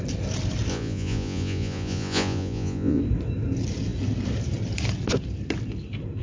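Ripe Kashmiri chillies being hand-picked: soft rustling of the plant with a few sharp clicks, the loudest about five seconds in.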